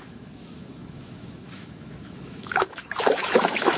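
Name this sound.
water splashing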